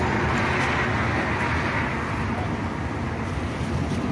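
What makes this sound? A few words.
machine hum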